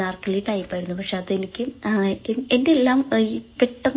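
A woman's voice talking in quick phrases, over a steady high-pitched whine that does not change.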